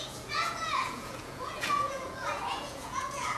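Several young children talking and calling out at once, their high voices overlapping.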